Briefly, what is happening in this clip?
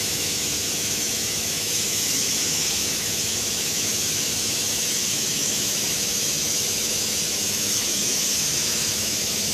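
Sandblasting nozzle blasting abrasive grit at a glass pane with compressed air.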